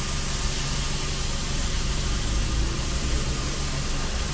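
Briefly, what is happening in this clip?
An airbrush spraying paint in a steady hiss, over a steady low hum.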